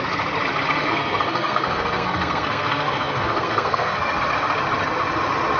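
Steady diesel engine sound from sound-fitted model Class 37 locomotives running on a model railway layout, played through the models' small onboard speakers.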